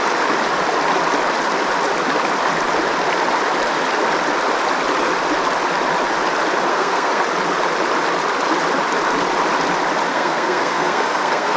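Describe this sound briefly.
Steady rushing of a river's current running over stones.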